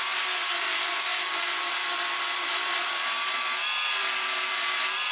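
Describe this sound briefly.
Dynabrade mini belt sander with a Norton Blaze abrasive belt grinding down a weld seam on thin sheet-metal body panel. It runs steadily in three long stretches.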